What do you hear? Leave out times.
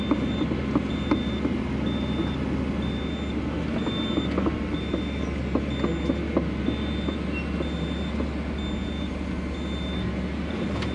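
Excavator engine running steadily, heard from inside the cab.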